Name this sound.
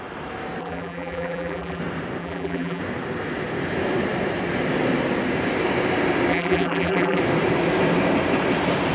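train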